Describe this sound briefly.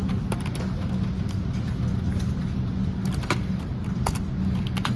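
Typing on a low-profile computer keyboard: quick, irregular key clicks with a few louder strikes, over a steady low hum.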